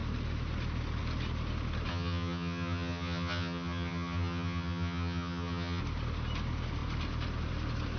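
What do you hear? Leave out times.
Tractor engine running steadily as it pulls a McCormick-Deering grain binder cutting wheat.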